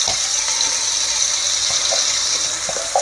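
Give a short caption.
Chopped onion sizzling in hot oil in a steel kadhai, the hiss easing off.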